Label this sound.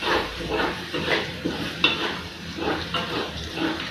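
wok stir-frying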